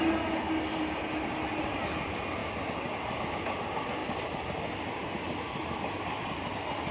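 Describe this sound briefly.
Express passenger train, hauled by an electric locomotive, passing close at speed: a loud, steady rumble with wheels clattering over the rail joints.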